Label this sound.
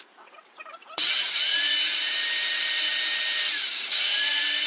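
circular saw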